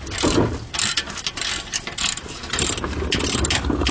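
Hand socket ratchet clicking in repeated short bursts as it works the bolts of a car's undertray access door.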